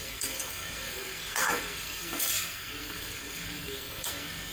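Spatula scraping and knocking against a kadhai as shredded cabbage is stir-fried, over a faint steady sizzle. About four short strokes, the loudest about one and a half seconds in.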